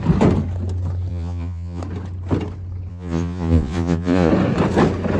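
Red metal toolbox being grabbed, shifted and set down on a pickup truck's bed liner: a string of irregular knocks and scrapes, over a steady low hum.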